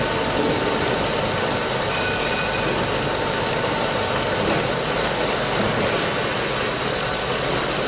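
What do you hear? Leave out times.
40Z automatic rebar thread rolling machine running.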